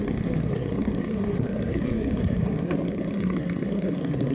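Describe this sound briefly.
Small boat motor idling steadily.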